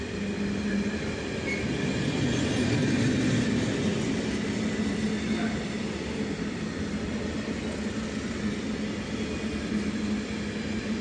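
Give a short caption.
Freight train of tank wagons rolling past close by: a steady rumble of wheels on rails with a steady low hum.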